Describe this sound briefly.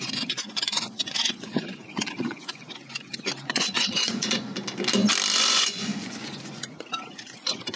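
Steel lug nuts clinking and clanking as they are handled and threaded onto the wheel studs.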